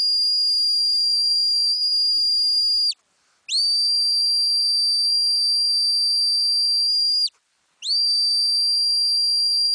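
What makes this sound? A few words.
whistle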